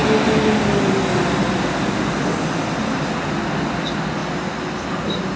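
Class 197 diesel multiple unit moving away, its engine hum and rail rumble fading steadily as it recedes; the engine tones die away about a second in.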